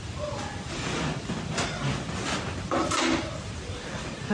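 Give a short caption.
An animal's drawn-out cries, about five calls that each rise and fall in pitch, coming in pairs with pauses between, and a few faint clicks in between.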